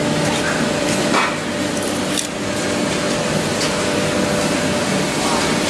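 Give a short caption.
Wood block making machine running with a steady, loud mechanical hum and drone, with a few sharp clicks over it.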